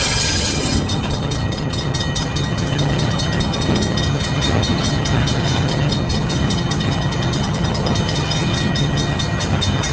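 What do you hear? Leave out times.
Double-stack intermodal well cars rolling past a grade crossing, wheels clicking over the rail joints, while the crossing's Safetran mechanical bells ring steadily.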